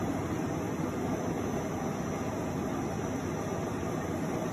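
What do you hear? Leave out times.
Wanchen 4-650 four-colour flexographic printing press running: a steady, even mechanical running noise with a faint constant hum.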